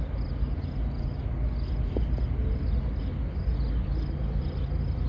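Low steady rumble of a distant approaching BNSF diesel freight train, with insects chirping in a quick even rhythm over it. A sharp knock comes at the very end.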